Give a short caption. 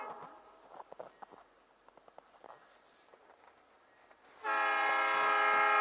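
Locomotive's Nathan P3 air horn sounding a grade-crossing signal in five blasts: long, long, short, long, long.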